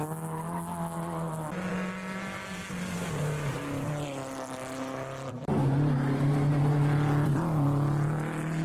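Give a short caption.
Rally cars (a Renault Clio and Hyundai Accents) driven hard up a twisting mountain road one after another, engines revving high through the bends with rising and falling revs and gear changes.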